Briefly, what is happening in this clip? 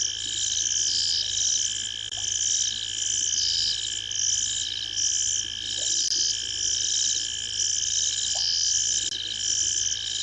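Night chorus of frogs and insects at a waterhole.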